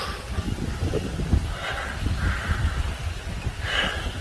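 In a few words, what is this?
wind noise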